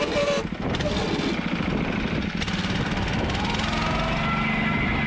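PermaGreen Triumph spreader-sprayer's small petrol engine running steadily under way. About three and a half seconds in, its note settles into an even, steady tone.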